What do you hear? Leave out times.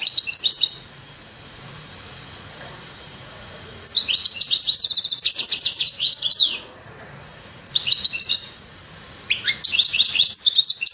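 Caged songbird singing.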